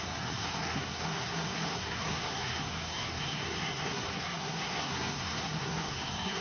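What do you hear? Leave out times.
Airbus NH90 twin-turbine military helicopter running, with a steady low rotor drone and a thin high turbine whine.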